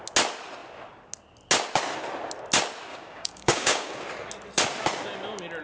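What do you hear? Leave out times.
Gunfire: a string of about fifteen sharp shots at irregular intervals, each with an echoing tail, over steady background noise.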